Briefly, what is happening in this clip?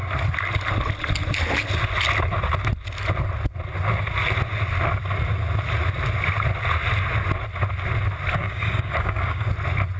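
Water rushing and splashing over a surfboard-mounted HD Hero camera in its waterproof housing, a loud, continuous muffled rumble as the board paddles into and rides a wave.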